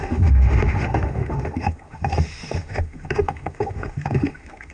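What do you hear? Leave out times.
Underwater sound of a scuba diver's regulator breathing.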